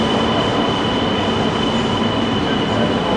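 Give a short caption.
E926 'East i' Shinkansen inspection train running along the tracks.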